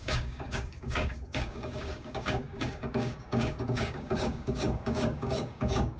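Metal tub socket wrench being turned by hand on a Gerber three-handle tub/shower valve stem, loosening it out of the valve body: a steady run of short scraping, grating strokes, about three a second.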